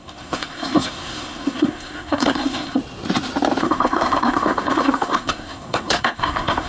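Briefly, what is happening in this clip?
Wooden OSB drawers and panels scraping, sliding and knocking as they are handled and fitted into a small cabinet, with irregular sharp knocks scattered through.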